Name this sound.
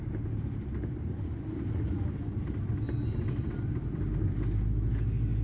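bus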